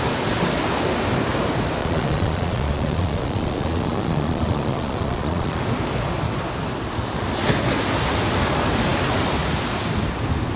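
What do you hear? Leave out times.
Ocean surf: waves breaking and washing in along a sandy beach, a steady rushing noise.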